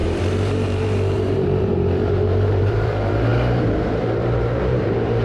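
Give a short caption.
Small single-cylinder pit bike engine running under throttle as the bike rides around a curved concrete wall, its pitch rising and falling with the throttle.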